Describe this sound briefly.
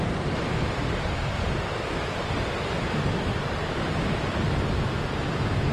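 Steady rush of a mountain creek cascading over rocks in a narrow canyon, with wind rumbling on the microphone.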